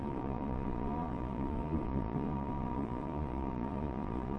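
Electric multiple-unit train running: a steady rumble with a steady whine over it.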